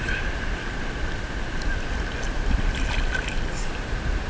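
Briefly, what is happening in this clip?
Sea water sloshing and splashing around a camera held at the waterline in chest-deep surf, over a steady low rumble of waves, with small splashes scattered through it.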